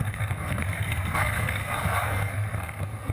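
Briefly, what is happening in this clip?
Rush of whitewater and surf around a Frenzy sit-on-top kayak riding breaking waves, with heavy wind rumble on the bow-mounted GoPro's microphone.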